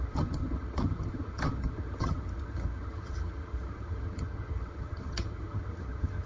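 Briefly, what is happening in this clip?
Slime being worked by hand while bits of dried-out clay are picked out of it.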